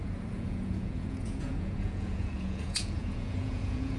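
Hand pruning shears snipping through a thin woody mulberry branch once, a single sharp click about three seconds in, over a steady low rumble.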